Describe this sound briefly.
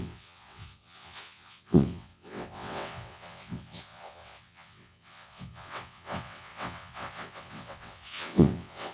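Plastic packing wrap crinkling and tearing as a box-cutter blade, gone blunt, saws slowly through the layers, with a few sharp knocks.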